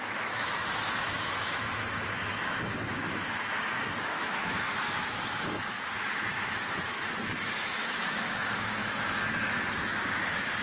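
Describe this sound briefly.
Air Canada Boeing 777's GE90 turbofan engines running close by as the jet rolls onto the runway for takeoff: a steady, loud jet roar and blast.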